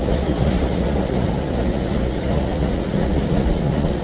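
Steady low rumble and hiss of gym room noise, with a faint click at the very start.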